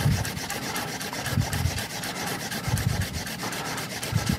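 A strip of emery cloth rubbed quickly back and forth around the tip of a golf shaft in even, rapid strokes, scuffing the tip so it will take the epoxy.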